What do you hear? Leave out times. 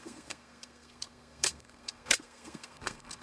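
Wooden boards being handled and set together as they are glued into a frame.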